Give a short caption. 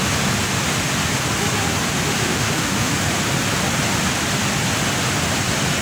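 Large indoor waterfall, the Rain Vortex, pouring down into its pool: a steady, even rush of falling water.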